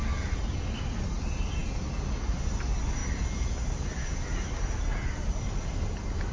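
Outdoor ambience: a steady low rumble with faint bird calls now and then.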